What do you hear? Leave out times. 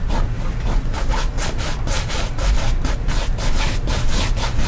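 Paintbrush rubbing acrylic paint onto canvas in many quick back-and-forth strokes.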